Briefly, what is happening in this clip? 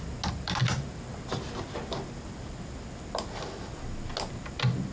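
Typing on a computer keyboard.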